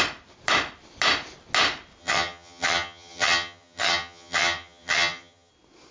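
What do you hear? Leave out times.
Hand hammer striking a hot bar of S7 tool steel on an anvil.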